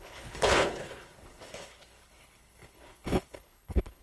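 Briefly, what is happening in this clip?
Two thuds of a refrigerator door and kitchen handling.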